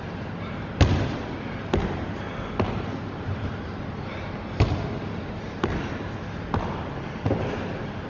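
Box step-ups: feet thud onto a padded box and back down onto a wooden floor, a string of sharp thuds at roughly one a second, with the loudest about a second in.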